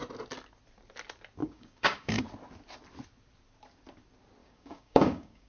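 A cardboard shipping box and plastic packing being handled and moved off a desk: crinkling and rustling at first, then several sudden thumps and scrapes, the loudest about five seconds in.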